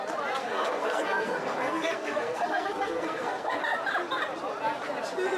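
An audience of children chattering: many overlapping voices with no single clear speaker.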